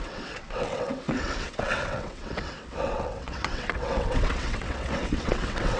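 Trek Slash 7 full-suspension mountain bike riding over a rocky dirt trail: tyres crunching and the bike rattling with sharp clicks and knocks, wind rumbling on the camera microphone, and the rider breathing hard in irregular puffs.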